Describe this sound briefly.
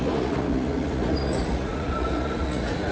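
R62 subway train slowing to a stop at the platform: a steady low rumble from the cars rolling, with faint high squeals and a faint rising whine.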